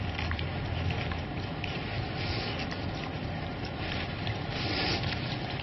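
Tibetan mastiff puppy gnawing on a bone: faint, irregular clicks and scraping of teeth on bone, over a steady low hum.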